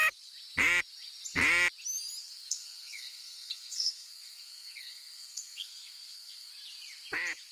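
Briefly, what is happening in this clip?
Duck quacks.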